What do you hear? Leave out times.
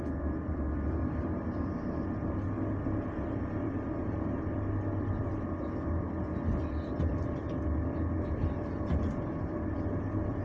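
Bus running under way, heard from inside the passenger saloon: a low rumble with a steady drone of several tones.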